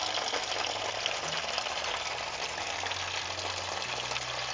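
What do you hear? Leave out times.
Engine coolant draining in a steady stream from a radiator drain into a disposable aluminium foil tray, splashing and foaming as it lands: the cooling system being emptied for a radiator replacement.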